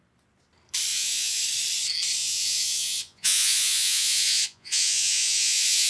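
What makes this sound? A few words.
spray paint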